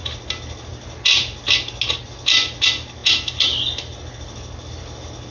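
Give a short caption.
Sharp metallic clicks and clinks of steel nuts and lock washers being handled and threaded onto wheel-weight bolts at a tractor's front wheel hub.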